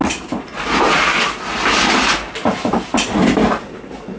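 Cables being plugged back into the rear of a desktop PC case: irregular clicks, scrapes and rustling of plugs and cords, coming in several bursts.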